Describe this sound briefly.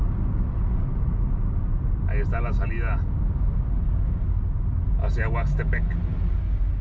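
A car driving along a town street: a steady low rumble of engine and road noise.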